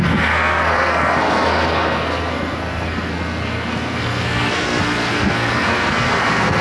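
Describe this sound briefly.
Road traffic on a highway with diesel trucks passing. A truck's engine hum fades as it drives away.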